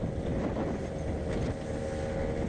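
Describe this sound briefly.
A boat's outboard engine running steadily, with wind noise on the microphone.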